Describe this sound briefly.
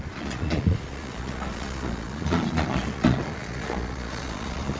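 Junk and furniture pieces thrown from a box truck landing on a debris pile.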